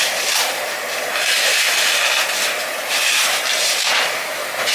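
A handful of brief, soft rustles and handling noises, about six, spread over a few seconds, from fabric and hair being handled at close range.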